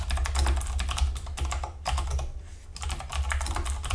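Typing on a computer keyboard: rapid runs of key clicks with a couple of short pauses, as a line of code and an editor command are typed.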